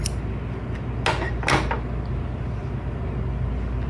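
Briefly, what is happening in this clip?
Scissors cutting yarn.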